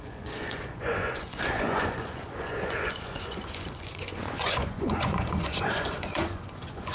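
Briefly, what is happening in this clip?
Keys jangling with scattered clicks and knocks as locks on a door and a wooden gate are worked.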